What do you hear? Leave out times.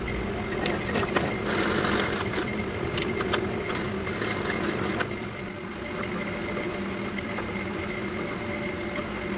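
Metal lathe running steadily, its drive humming with a faint, thin high whine.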